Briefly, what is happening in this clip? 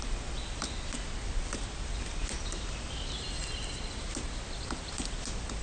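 Black woodpecker pecking at a tree trunk.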